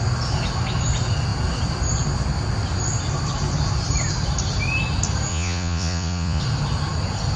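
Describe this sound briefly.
Outdoor ambience of insects droning steadily at a high pitch.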